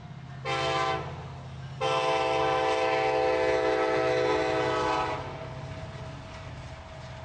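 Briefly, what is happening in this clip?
Norfolk Southern diesel locomotive's multi-chime air horn sounding a long blast, a short blast and a final long blast, the horn signal for a road grade crossing, over the low drone of the locomotive's diesel engine. After the horn stops, the loaded coal hopper cars roll past with a steady rumble and clickety-clack of wheels on rail.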